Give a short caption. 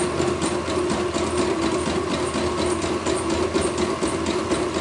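CNY computerized embroidery machine stitching steadily, its needle going up and down in a fast, even rhythm. The even, stable running is the sign that it works properly again after a needle-bar bracket replacement.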